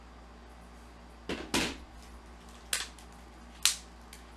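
Four short, sharp clicks and knocks, starting about one and a half seconds in and spread over about two and a half seconds: hard objects being handled on a desk, over a faint steady room hum.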